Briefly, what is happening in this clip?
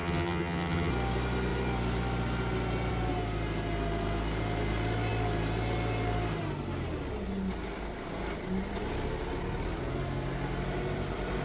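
Kubota farm tractor's diesel engine running steadily.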